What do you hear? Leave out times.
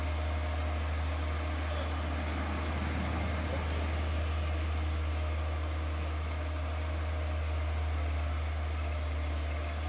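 Heavy cargo truck's diesel engine pulling slowly up a steep climb: a steady low drone.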